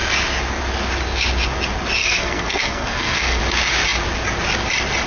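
Irregular scratchy crackles and rubbing over a steady low hum as the selector switch shaft of an old Astor valve radio is turned by hand.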